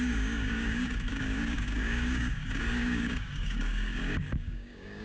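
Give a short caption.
Vehicle engine running on the move, its pitch wavering up and down with the throttle.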